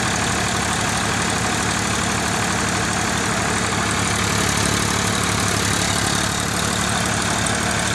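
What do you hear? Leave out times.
Powertrac 439 Plus tractor's three-cylinder diesel engine running steadily under load while driving a wheat thresher, with a dense rushing noise from the threshing over the engine.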